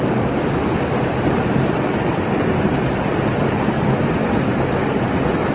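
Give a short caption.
Shallow stream rushing over rocks and small waterfalls: a steady, even rush of water.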